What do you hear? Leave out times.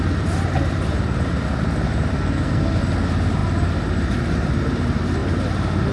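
Steady city-street ambience: traffic running, with faint voices in the background.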